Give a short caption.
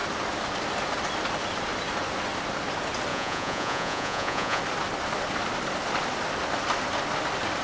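Steady rain falling in a thunderstorm, an even hiss with a few brief louder ticks.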